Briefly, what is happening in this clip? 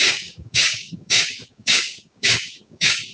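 Kapalbhati breathing.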